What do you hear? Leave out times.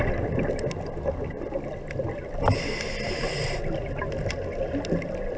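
Underwater ambience picked up by a diving camera.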